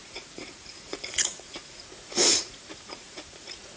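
Close-miked chewing of a fried chicken sandwich: soft wet mouth clicks and small crunches, with one louder, longer mouth noise a little past halfway.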